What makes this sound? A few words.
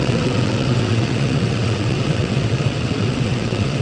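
model airplane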